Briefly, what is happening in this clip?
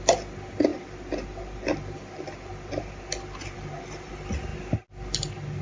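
Raw carrot sticks being chewed close to the microphone: a string of short, crisp crunches at irregular intervals over a faint steady hum.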